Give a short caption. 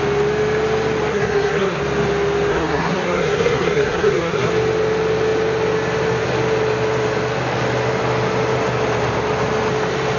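Kubota M6040SU tractor's diesel engine running steadily under load while pushing mud through a flooded field, with a steady whine over the engine note.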